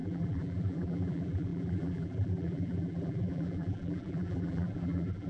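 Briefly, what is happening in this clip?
Boeing 777-223ER cabin noise as the airliner rolls along the ground: its Rolls-Royce Trent 892 jet engines run at a steady, even level under a heavy low rumble, with faint whining tones above. The sound neither rises nor falls.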